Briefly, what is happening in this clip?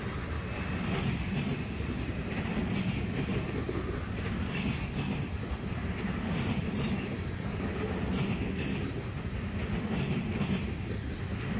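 Freight cars of a garbage train, open-top waste containers on flatcars, rolling steadily past close by: a continuous rumble of steel wheels on rail, broken by repeated clicks and knocks as the wheelsets cross rail joints.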